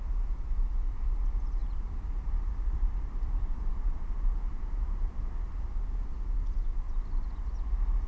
19:20 Walberswick, Halesworth, Suffolk Coastal Area - wetland ambience
England, United Kingdom, 23 March 2022